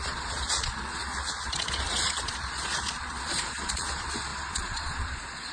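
Dry leaves and grass crackling and rustling underfoot: scattered sharp crackles over a steady outdoor hiss.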